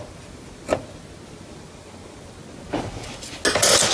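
Light taps from cookie decorating, then near silence. Near the end a brief loud rustle of a plastic icing piping bag being picked up.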